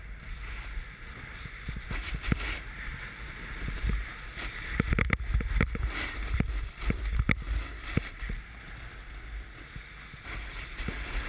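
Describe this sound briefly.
Wind buffeting a GoPro's microphone while riding fast downhill, with the rider's edges scraping and hissing over packed snow.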